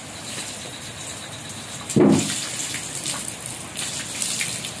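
Water running from a garden hose and splashing onto a wet concrete floor, with scattered drips and small splashes. One sudden loud thump about two seconds in.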